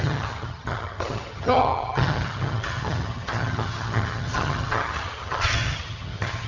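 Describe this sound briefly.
Table tennis rallies: the ball clicking back and forth off the rackets and the table in quick, even succession, in runs broken by short pauses between points.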